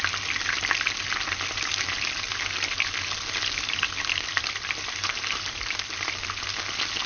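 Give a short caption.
Small chika (Japanese smelt) deep-frying without batter in hot oil: a steady, dense sizzle and crackle of bubbling oil.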